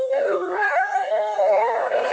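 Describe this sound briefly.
Gray wolves howling together in a chorus, several long wavering howls overlapping at different pitches.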